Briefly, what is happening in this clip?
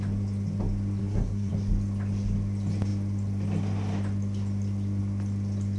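Reef aquarium equipment running: a steady low electrical hum, like a pump's, under scattered drips and clicks of water.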